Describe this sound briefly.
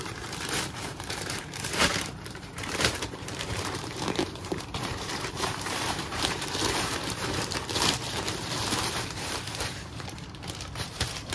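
A plastic poly mailer bag crinkling and tearing as it is ripped open by hand.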